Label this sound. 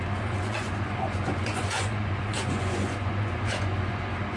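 wire brush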